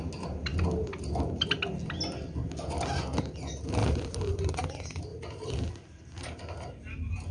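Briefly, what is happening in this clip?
Java sparrows in an aviary giving short chirps and clucking calls, mixed with wing flutters as they fly between perches.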